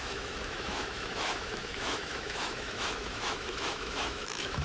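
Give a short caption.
Trigger spray bottle misting water into a glass terrarium.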